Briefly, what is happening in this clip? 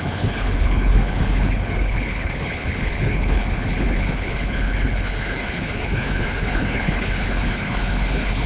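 Train of passenger coaches rolling along the track with a fast, even clickety-clack of wheels over rail joints.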